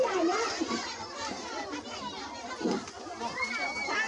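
A crowd of children shouting and chattering, many high voices overlapping at once, with a rising call near the end.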